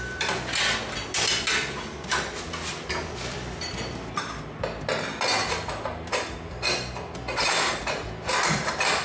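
Metal wrench and bolts clinking and knocking against the exhaust of a Yamaha WR250R dirt bike as the exhaust is unbolted for removal: a run of short, irregular metallic clinks.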